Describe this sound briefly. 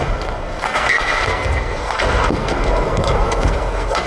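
Badminton rally.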